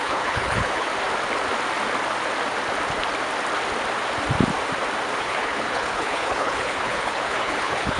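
Shallow creek running over rocks: a faint, steady rush of flowing water. A few brief low puffs of wind hit the microphone, the clearest near the middle and a cluster near the end.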